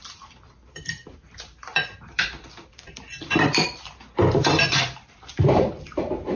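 Metal spoons and forks clinking and scraping against ceramic plates and bowls as food is served, a run of irregular clinks and scrapes that grows loudest about three and a half to five and a half seconds in.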